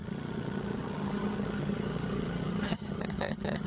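Sport motorcycle engine running at a steady cruise, heard from the rider's position with wind rushing over the microphone. The sound breaks briefly near the end.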